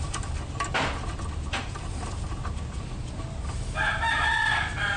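A rooster crowing once, one long call starting about four seconds in. Before it, about a second in, a single sharp knock.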